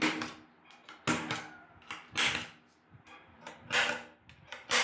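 Spring-loaded automatic center punch firing against 14-gauge iron and galvanized steel sheet, five sharp snaps about a second apart, each followed by a short ring. The punch is marking the centers of holes to be drilled.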